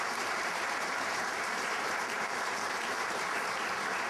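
A large audience applauding, a dense, steady clatter of many hands clapping.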